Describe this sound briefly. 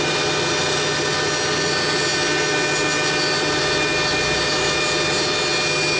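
CNC router spindle running at speed, its bit milling a wooden column turned slowly on a rotary-axis chuck: a steady, unbroken whine over continuous wood-cutting noise.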